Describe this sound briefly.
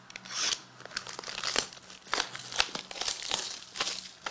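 Plastic shrink-wrap crinkling and tearing as a trading-card box is unwrapped by hand, in an irregular string of crackles and snaps.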